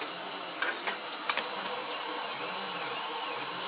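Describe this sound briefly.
3D printer running a print: its stepper motors whine in repeating rising-and-falling sweeps as the print head moves. A few sharp knocks come through.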